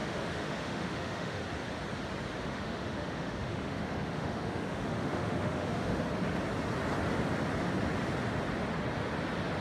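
Ocean surf breaking and washing up a sandy beach: a steady rush that swells a little about five to eight seconds in.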